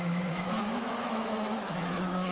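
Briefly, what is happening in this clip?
Škoda Fabia rally car engine at full throttle over several passes, its pitch climbing and dropping sharply at each gearshift, sometimes held steady. Three or four loud hissing bursts of tyre and gravel noise break in as the car slides through corners.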